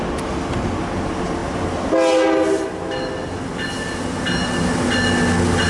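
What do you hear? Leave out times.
Diesel locomotive bringing a passenger train into a station.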